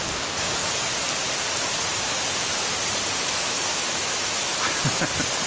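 Heavy tropical rain pouring steadily onto thatched roofs and garden foliage, with runoff streaming off the edge of a thatched eave. A brief faint sound comes through about four and a half seconds in.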